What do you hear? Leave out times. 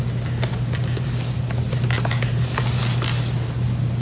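Small clicks and short scratchy rustles of objects being handled, scattered irregularly over a steady low electrical hum.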